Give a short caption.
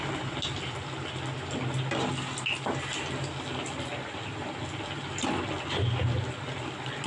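Tel pitha deep-frying in hot oil in an aluminium karahi: steady sizzling and crackling, with irregular clinks and scrapes of a metal spatula against the pan.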